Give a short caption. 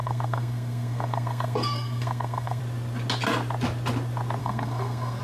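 Small metal tools clicking and clinking on a workbench during hand soldering: scattered sharp clicks.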